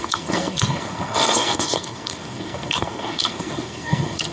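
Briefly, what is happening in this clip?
A person chewing and biting mouthfuls of rice, boiled pork and raw green chilli close to the microphone.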